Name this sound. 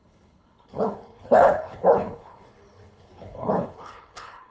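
dog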